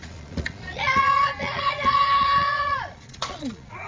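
A girl's voice holds a long, drawn-out cheer on one high pitch for about two seconds, falling at the end. Just after it a softball bat cracks sharply against the ball.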